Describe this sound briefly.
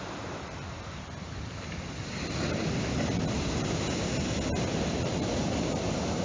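Rough sea surf breaking on a sand beach, with wind buffeting the microphone.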